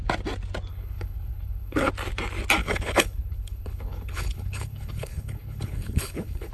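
A hand tool scraping and prying around the inside wall of a plastic nursery pot to loosen a root-bound agave: a run of short rasping scrapes, busiest about one and a half to three seconds in.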